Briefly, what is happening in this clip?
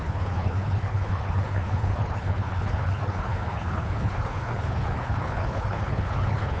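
Low, steady rumble of an approaching train's EMD SD40E3 diesel locomotives.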